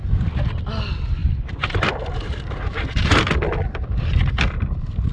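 Wind buffeting the microphone, with irregular scrapes and knocks of a landing net's frame and mesh being handled on a kayak, and a louder rustling scrape about three seconds in.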